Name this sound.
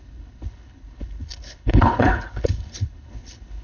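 coffee grinder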